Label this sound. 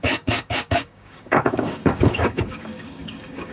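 wire brush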